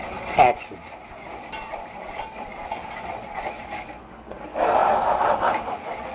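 A wire whisk stirring flour cooking in melted butter in a skillet, scraping and rubbing against the pan over a steady frying noise, louder for about a second around four and a half seconds in.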